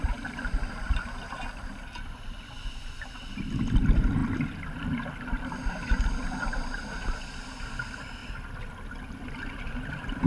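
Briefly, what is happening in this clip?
Scuba diver breathing through an open-circuit regulator underwater.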